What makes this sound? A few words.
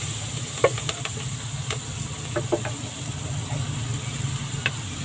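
frying food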